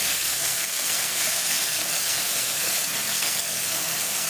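Frying pan sizzling steadily: onion, garlic, spices and boiled potatoes frying in hot oil.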